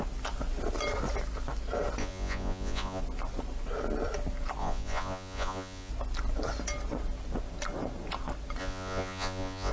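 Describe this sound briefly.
Slurping and chewing rice noodles in broth, with small clicks of wooden chopsticks against a ceramic bowl.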